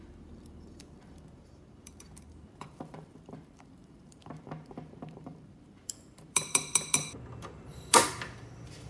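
Chopsticks beating egg in a ceramic bowl, with light scattered clicks. About six and a half seconds in comes a quick run of five ringing knocks, then a single louder clank about a second later.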